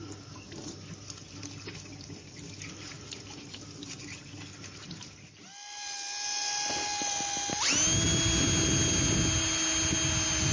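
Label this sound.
drill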